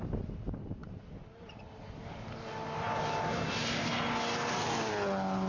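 Rally car engine at full speed, growing steadily louder over several seconds as it approaches, then falling in pitch as it passes close by near the end. Wind on the microphone at first.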